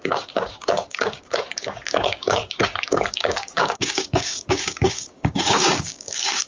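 Spatula pressing and scraping sweet potato batter through a stainless-steel mesh sieve: repeated wet scraping strokes, a few a second.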